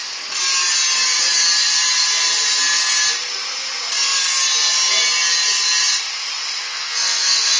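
Handheld angle grinder grinding a steel pipe: a steady, loud, high-pitched grinding hiss that dips briefly three times.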